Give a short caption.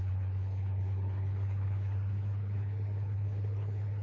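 Unimog 1250L's six-cylinder Mercedes diesel engine running steadily under load as the truck crawls up a steep rock climb, heard from inside the cab as a loud, even low drone.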